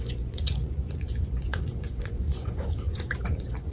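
Corgi puppy licking a person's leg: faint, irregular wet mouth clicks and smacks.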